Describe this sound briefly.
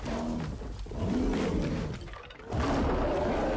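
A loud roar like a large animal's.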